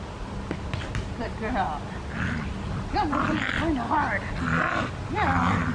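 Rottweiler puppy growling and vocalizing in rough play: a string of short rising-and-falling calls and rough, noisy growls, louder and more frequent in the second half.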